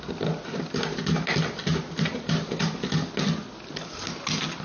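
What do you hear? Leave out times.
Small screwdriver working the brass screw terminals of a plastic extension board as wires are fixed in place: irregular light clicks and scrapes.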